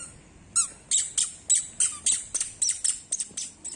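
A toddler's squeaky shoes chirping with each step, a quick run of short, high squeaks about three a second.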